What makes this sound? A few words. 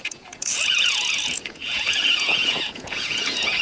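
fishing reel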